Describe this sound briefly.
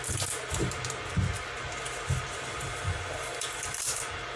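Irregular small clicks, taps and soft knocks of hands handling packaging and a blade on a tabletop, with a few sharper clicks.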